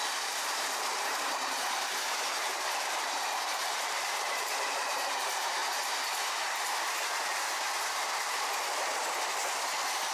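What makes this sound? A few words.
train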